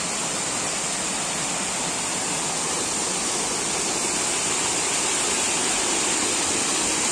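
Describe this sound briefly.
Rushing water of a tiered hillside waterfall and the rocky stream cascading below it.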